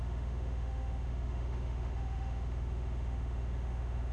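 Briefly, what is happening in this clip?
Caterpillar forklift's engine running steadily, a low, even hum with no change in speed.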